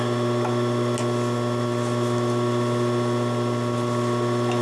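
Steady electrical hum, with a few faint snips of small scissors trimming loose thread ends.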